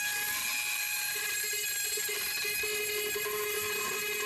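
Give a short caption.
Handheld electric rotary grinder with a coarse-grit bit grinding into hard jade rough under a water drip, its motor whining steadily.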